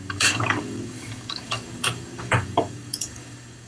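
Computer mouse clicks: a series of short, sharp clicks at irregular spacing, the loudest about half a second in, over a faint low hum.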